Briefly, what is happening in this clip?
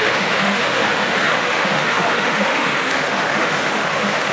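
Shallow brook running over rocks and stones, a steady, even flowing-water noise.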